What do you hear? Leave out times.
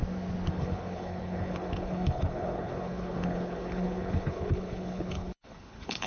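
Prairie dog gnawing and chewing at an ear of corn in its husk: irregular crunching and tearing clicks.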